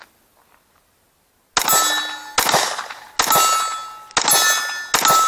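Six pistol shots, about one every 0.8 s, each followed straight away by the clang of a hit steel plate target ringing out. Before the first shot there is a second and a half of near silence.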